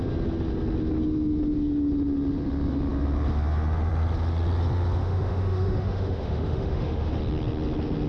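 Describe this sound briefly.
Sport motorcycle's engine running under way with heavy wind noise, its pitch slowly rising and falling with the throttle.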